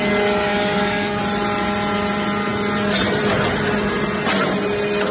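Hydraulic metal-chip briquetting press running: a steady machine hum, with a higher even whine for about three seconds that stops with a sharp clank, then two more sharp knocks in the second half.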